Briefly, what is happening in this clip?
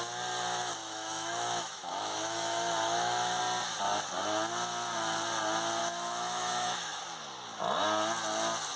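Einhell GE-BC 43 AS petrol brush cutter's two-stroke engine running while its nylon-line head cuts grass. The engine pitch rises and falls repeatedly as the throttle is opened and eased off.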